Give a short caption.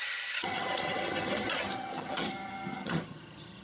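Epson Stylus Pro 4000 inkjet printer printing.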